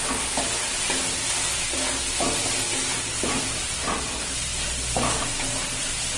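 Wooden spatula stirring and scraping vegetables frying in a steel kadhai, with repeated scrapes over a steady sizzle.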